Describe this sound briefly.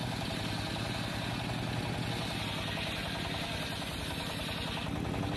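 Belt-driven sawmill circular saw ripping wooden planks, with the diesel engine that drives it running steadily underneath.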